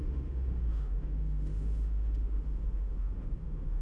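SUV engine and running gear rumbling steadily, heard from inside the cabin while driving over soft sand.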